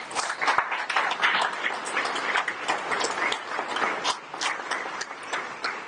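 Audience applauding, many hands clapping together; the applause starts suddenly and dies away near the end.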